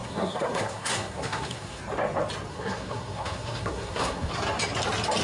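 Brunswick A-2 bowling pinsetter running through its cycle as the setting deck lowers and spots a rack of pins: a steady mechanical running sound with irregular clanks and knocks of metal and pins, louder near the end.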